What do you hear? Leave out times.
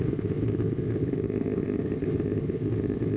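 Mini bike's small air-cooled horizontal-cylinder engine idling steadily through a chrome aftermarket Moto GP-style exhaust, with an even, unchanging note.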